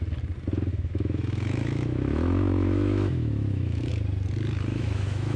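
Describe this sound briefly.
Kymco Maxxer quad's single-cylinder engine running on a rough forest track, its pitch rising and falling with the throttle, with rattles and knocks from the machine over the bumps.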